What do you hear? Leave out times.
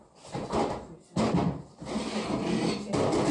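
Hand-washing at a kitchen sink: water splashing and sloshing in a plastic basin in several bursts, with two sharp knocks of the basin against the sink.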